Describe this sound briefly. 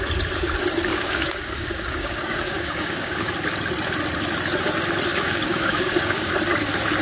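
Steady trickle of water running in a small ditch, with a low rumble underneath.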